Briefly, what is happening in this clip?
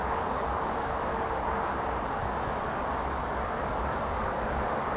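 Rural outdoor ambience: a steady hiss with a low, gusting rumble of wind on the microphone, and a few faint short chirps.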